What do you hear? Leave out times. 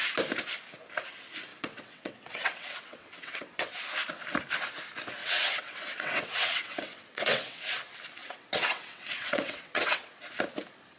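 Hands kneading soft, buttery bread dough in a plastic mixing bowl: irregular pressing and slapping of the dough, with hands rubbing against the bowl.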